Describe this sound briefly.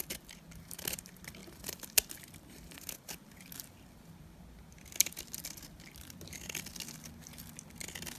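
Snap-off utility knife blade shaving curls off a bar of dry soap: repeated crisp scraping and crackling cuts, mostly short, with a few longer scrapes.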